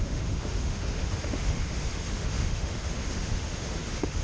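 Wind noise on the microphone mixed with water rushing past a kayak moving at speed, a steady, deep rumble.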